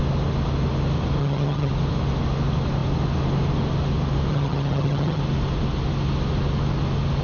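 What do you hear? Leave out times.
Helicopter in flight: a steady, loud drone of the rotor and turbine engine, with a constant low hum under a wide rushing noise.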